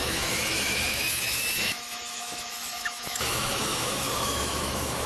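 Flexible-shaft rotary tool with a grinding stone running against the damaged metal on a chainsaw's starter side, grinding it smooth, with a high whine that bends in pitch as it is pressed in. It drops away to a quieter hum for about a second and a half, about one and a half seconds in, then returns.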